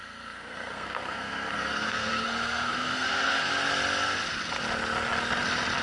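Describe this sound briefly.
Suzuki V-Strom 650's V-twin engine while riding, under steady wind and road rush.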